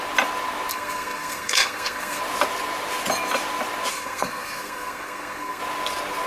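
Scattered light clicks and taps of a potter's hand tools and a soft clay bowl being handled on the bench, with one sharper knock a little past a second in.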